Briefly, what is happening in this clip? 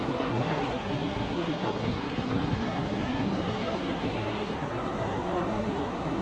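Shallow river rapids rushing over rocks: a loud, steady wash of whitewater. Its level and tone change abruptly a few times.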